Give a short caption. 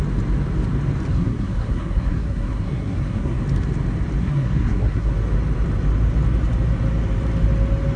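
Inside a moving car's cabin: a steady low rumble of engine and road noise while driving.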